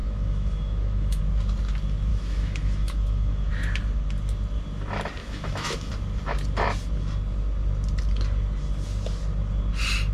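Steady low hum of room tone, with a few faint clicks and rustles from a phone in a plastic case being handled and turned over.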